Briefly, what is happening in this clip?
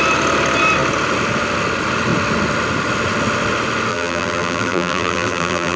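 Al-Ghazi 65 hp tractor's diesel engine running steadily as the tractor, bogged in mud, tries to drive out.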